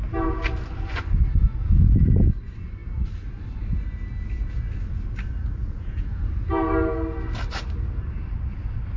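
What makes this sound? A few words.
horn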